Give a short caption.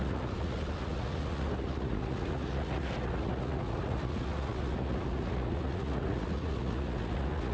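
Snowmobile running steadily, with heavy wind noise on the microphone.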